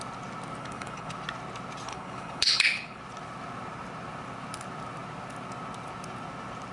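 A handheld training clicker clicks once about two and a half seconds in, a sharp double snap of press and release that marks the parrot's rope pull as worth a treat. Otherwise a low steady room hum with a few faint ticks.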